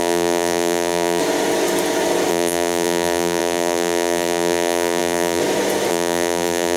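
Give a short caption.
Pro Action A105QW washing machine in its final 1000 rpm spin, its drum motor giving a steady mechanical hum.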